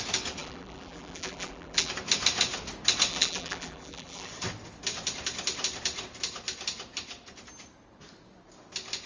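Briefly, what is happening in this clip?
Fast typing on a keyboard.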